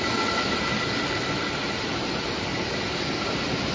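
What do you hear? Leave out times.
Lionel O-gauge model passenger train rolling along three-rail tubular track.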